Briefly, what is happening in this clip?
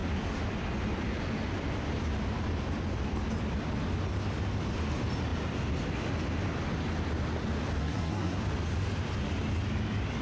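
Freight train of tank cars rolling past, a steady loud rumble of wheels on rail.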